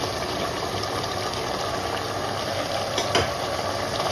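Pot of keema and potato curry simmering with a steady bubbling hiss as green peas are tipped in from a cup, with a single light click about three and a half seconds in.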